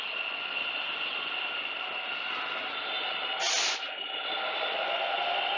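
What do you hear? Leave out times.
Bangalore Metro six-coach electric train pulling away from the platform, its traction motors whining steadily over rolling rail noise as it picks up speed.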